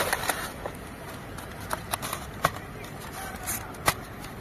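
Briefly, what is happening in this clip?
Scattered sharp plastic clicks and soft rustling as a folding quadcopter drone is lifted out of its foam carrying case and its arms are swung open and snapped into place.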